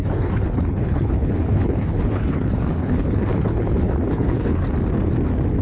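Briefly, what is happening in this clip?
Motorcycle riding at road speed: a steady rush of wind buffeting the microphone, with the engine's low running underneath.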